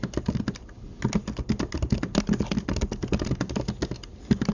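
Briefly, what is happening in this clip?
Typing on a computer keyboard.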